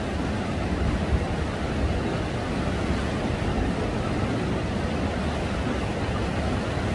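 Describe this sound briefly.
Shallow sea surf washing and foaming, a steady rushing noise with no breaks.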